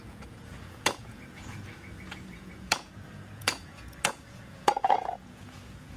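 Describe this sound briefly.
Sharp, irregular knocks and taps of handling food and utensils on a wooden chopping block while a whole duck is stuffed, about six in all.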